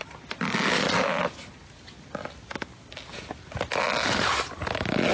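Several bursts of rustling and crunching from a person moving about in snow: one about half a second in, then a run of them in the last two seconds.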